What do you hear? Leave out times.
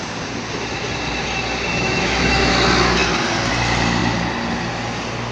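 A motor vehicle passing.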